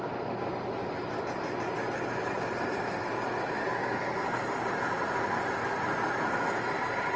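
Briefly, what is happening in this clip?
American Pacemaker engine lathe running while a carbide boring bar takes a 0.050-inch cut in a tapered bore.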